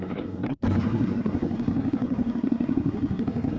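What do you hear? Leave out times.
Kawasaki Drifter's V-twin engine running while the motorcycle is ridden.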